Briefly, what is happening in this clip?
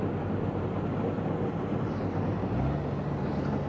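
Kubota DC-70 combine harvester's diesel engine running steadily at close range.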